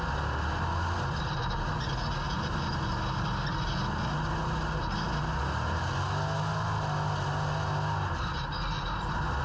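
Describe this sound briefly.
Dirt-track stock car's engine, loud from inside the stripped cockpit, running hard through a race.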